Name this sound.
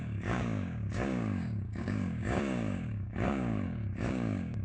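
dirt bike engine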